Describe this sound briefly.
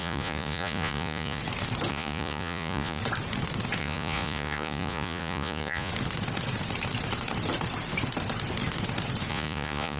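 Steady rain hiss mixed with a gently crackling fire, small pops scattered irregularly throughout.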